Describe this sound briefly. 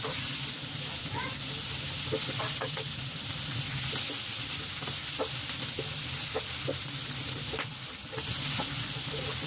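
Stir-frying in a metal wok: a steady sizzle of frying greens and aromatics, with a spatula repeatedly scraping and clicking against the wok.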